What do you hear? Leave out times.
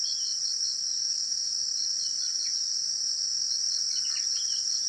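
Steady, unbroken high-pitched drone of insects in the forest.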